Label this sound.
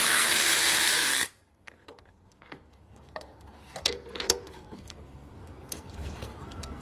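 electric ratchet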